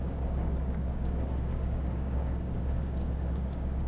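Steady low engine drone and road noise heard inside a lorry's cab cruising at motorway speed.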